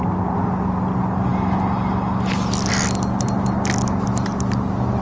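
Steady low hum of an electric trolling motor. From about halfway through, a run of light, quick clicks and scrapes from a spinning reel being cranked.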